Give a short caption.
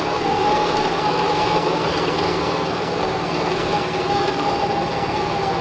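Car engine and road noise heard from inside the cabin while driving.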